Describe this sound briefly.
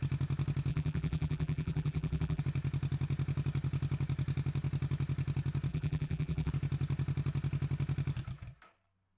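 Kawasaki Vulcan S 650's parallel-twin engine through a Firetong slip-on exhaust with its dB killer baffle fitted.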